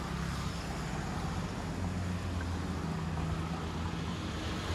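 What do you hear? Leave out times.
Road traffic: vehicle engines running and passing.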